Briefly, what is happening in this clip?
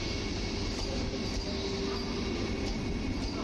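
Vande Bharat Express electric train set pulling out and rolling past close by: a steady rumble of wheels on rails, with occasional sharp clicks.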